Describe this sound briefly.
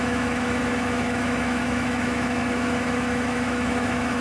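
Bosch WAQ28470GB washing machine spinning its empty drum at a steady 1400 rpm: a steady whine with a higher tone above it, over an even rushing noise.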